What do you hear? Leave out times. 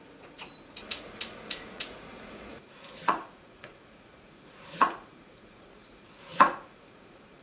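Chef's knife chopping carrot on a wooden cutting board: a few separate knocks.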